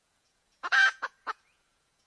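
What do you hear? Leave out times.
Red junglefowl hen calling.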